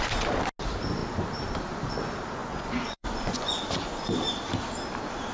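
Small birds chirping in short, high, repeated calls over quiet outdoor ambience, with a few light clicks and knocks. A brief rustle of handling comes at the very start.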